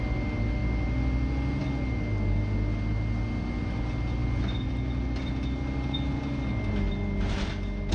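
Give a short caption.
Scania N230UD double-decker bus's diesel engine working hard, its pitch climbing and dropping several times as the bus speeds up and changes gear, heard inside the upper deck.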